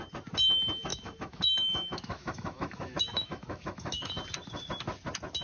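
Blacksmith's hammer striking metal at a forge, each blow ringing briefly, about once a second and not quite evenly. Under it runs the rapid puffing and rumble of hand-worked leather drum bellows blowing the charcoal fire.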